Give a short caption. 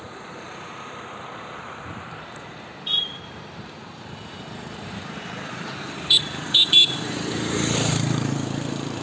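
Road traffic going past, with wind on the microphone.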